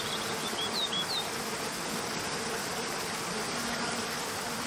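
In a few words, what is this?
waterfall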